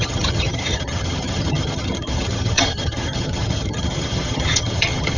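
A metal rod clinking against the cylinders and pushrod tubes of a VW T3 CT engine as the tubes are nudged into line: one sharp clink with a short ring about halfway through, then a few lighter ticks near the end, over a faint low hum.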